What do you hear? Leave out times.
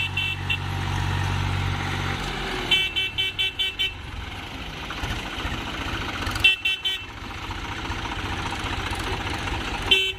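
Swaraj 735 FE tractor's three-cylinder diesel engine running steadily under heavy load while hauling a loaded sand trolley up a muddy slope.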